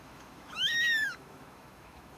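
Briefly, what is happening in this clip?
Newborn kittens mewing: about ten short, high-pitched mews, each rising and falling, at irregular intervals.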